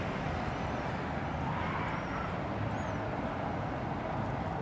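Steady hum of urban road traffic, with a few faint high bird chirps about two and three seconds in.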